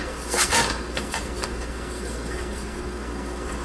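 A spatula knocking and scraping against a stainless steel pot while chopping up a block of raw ground beef: two sharp knocks about half a second in, then a few lighter taps.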